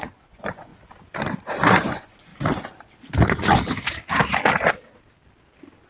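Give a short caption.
A pig nosing into plastic sheeting over a hay pile.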